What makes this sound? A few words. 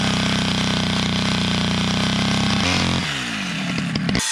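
circular saw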